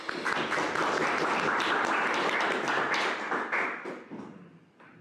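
Audience applauding: the clapping swells within half a second, holds steady for about three seconds, then thins out and dies away near the end.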